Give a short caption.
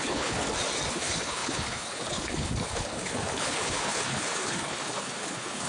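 Wind buffeting the microphone over open water, with water splashing and lapping around a small boat.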